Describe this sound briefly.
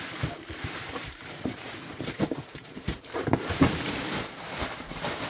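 Grey plastic courier mailer bag being torn open and pulled off a cardboard box by hand: irregular crinkling and rustling of the plastic with sharp tearing.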